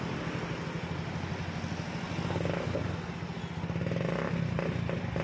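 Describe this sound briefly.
Bajaj Pulsar NS160 fuel-injected single-cylinder engine running steadily at idle.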